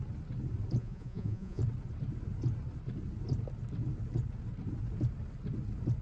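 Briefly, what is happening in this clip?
Heavy rain hitting a vehicle's roof and windshield, heard from inside the cabin: a dense, steady, low patter with scattered sharper clicks of single drops.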